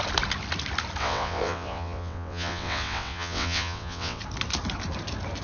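Shallow water trickling over a pool's stepped edge, with small irregular splashes as a puppy wades through it.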